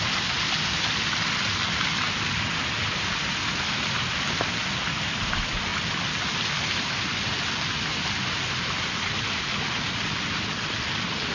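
Shallow stream water running steadily over rocks and stones, an even rushing hiss with no breaks.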